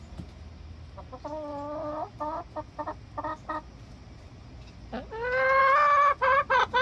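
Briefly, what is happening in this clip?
Chickens clucking.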